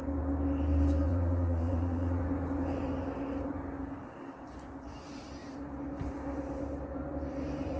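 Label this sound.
hum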